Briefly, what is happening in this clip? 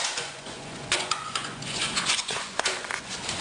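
Scattered clicks, light knocks and rustling as a plastic template jig and a sewn fabric piece are handled on the table of a computer-controlled pattern sewing machine.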